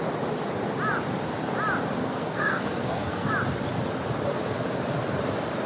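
A bird calls four times, short arched calls about a second apart, over steady outdoor background noise.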